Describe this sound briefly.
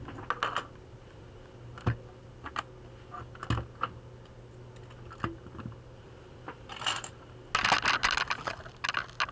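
Plastic Lego bricks and parts clicking and knocking as the top is taken off a Lego shredder: scattered single clicks.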